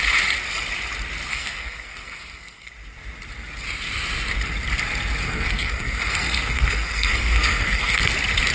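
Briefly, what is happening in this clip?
Wind noise on the microphone in strong wind, over the steady rush and splash of choppy water along an Eddyline Raven sea kayak's hull.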